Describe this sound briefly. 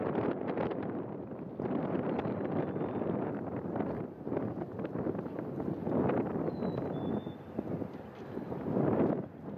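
Wind buffeting the camera microphone in uneven gusts.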